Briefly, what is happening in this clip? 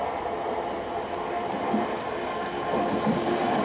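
Odakyu electric commuter train coming round a curve and running close past, growing louder.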